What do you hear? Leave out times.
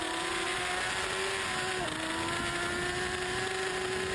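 Race motorcycle engine held at high revs under load, heard from a camera behind the windscreen, with wind rushing past.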